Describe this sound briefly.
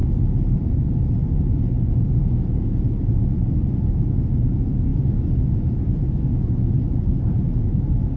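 Steady low rumble of engine and airflow noise inside the cabin of a Boeing 787 Dreamliner climbing out after takeoff.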